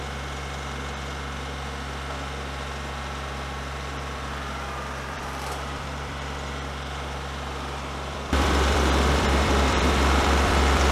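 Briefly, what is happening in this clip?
Compact tractor's diesel engine running steadily while the tractor works through snow with a loaded front bucket, heard at a distance.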